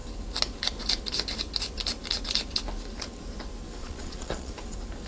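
Small sharp clicks and scratches of craft materials being handled at a work table, with a quick run of clicks between about one and three seconds in.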